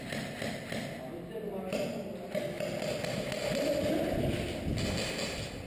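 Men's voices over a string of sharp clicks and knocks, several a second at times, during airsoft play.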